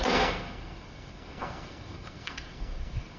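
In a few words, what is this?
knocks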